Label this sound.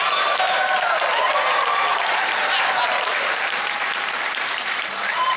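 audience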